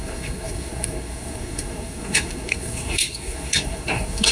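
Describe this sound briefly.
Small metal clicks and taps as a retaining ring and small steel parts are fitted onto the spindle in an angle grinder's gear housing with pliers.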